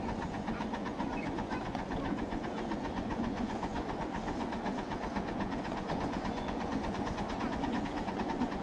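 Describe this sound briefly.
A 7½-inch gauge ride-on live steam train rolling along its track, heard from aboard a riding car: a steady rumble and clatter of wheels on the rails.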